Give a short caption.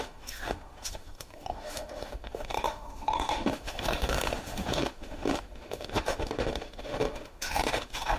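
Chunks of clear ice bitten and chewed close to the mouth, many sharp crunches in quick succession.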